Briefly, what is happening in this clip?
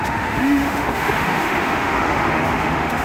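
Steady road traffic noise, a continuous rumble and hiss of passing vehicles, from the road beside the bridge pavement.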